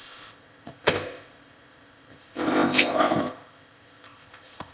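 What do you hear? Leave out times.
A wooden rolling pin working bread dough on a countertop.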